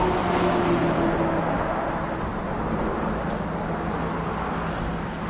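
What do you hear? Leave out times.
Road traffic: a steady low rumble with a vehicle passing.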